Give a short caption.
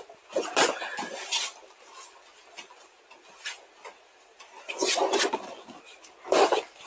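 Bare feet stepping and pivoting on judo mats while a stuffed throwing dummy is swung in for uchi mata entries: irregular soft thuds, taps and rustling.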